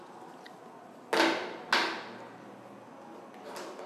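Two sharp knocks about half a second apart, each with a short ring-out, then a few faint handling sounds.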